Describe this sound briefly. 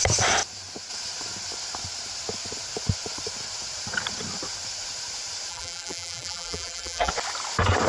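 Someone wading through a shallow river.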